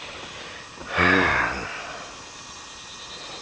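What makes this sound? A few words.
human sigh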